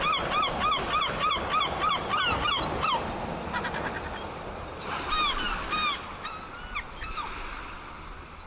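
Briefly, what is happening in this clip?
Birds calling in honking, goose-like notes: a few single calls.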